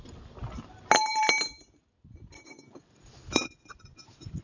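Steel pipes clanging as they are dropped onto concrete: two ringing metallic clanks. The first, about a second in, is the louder; the second comes about two and a half seconds later.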